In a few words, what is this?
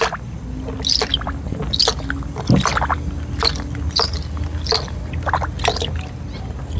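bird bathing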